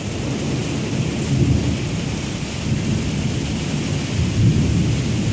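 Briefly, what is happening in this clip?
Thunder from lightning about half a mile away, rumbling and swelling in several waves over the steady hiss of heavy rain.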